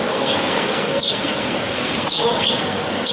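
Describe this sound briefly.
A small bird chirping outdoors.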